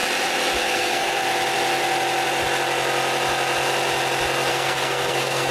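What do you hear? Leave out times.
RYOBI cordless jigsaw with a fine-toothed dual-cut blade sawing through a plywood board: a loud, steady motor and blade sound that starts at once and runs without a break, a slow, smooth cut.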